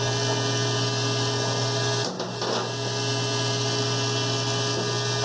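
Steady hum of vacuum pumps running with several steady tones while the hose line is held under vacuum for a helium leak test. A single click comes about two seconds in, after which the deepest part of the hum drops a little.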